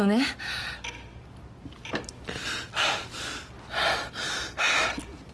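A person gasping for breath: a run of short, uneven breaths in and out, with the loudest near the end.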